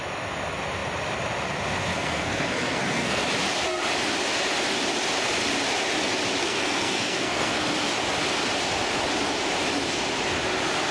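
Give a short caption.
A freight train of hopper wagons hauled by an electric locomotive approaches and passes.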